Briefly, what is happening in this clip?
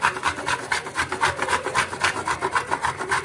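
A block of dark compound chocolate scraped rapidly up and down the coarse holes of a metal box grater.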